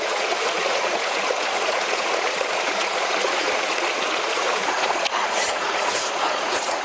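Shallow stream running over rocks, a steady even rush of water. Near the end come a few faint crunching bites into watermelon rind.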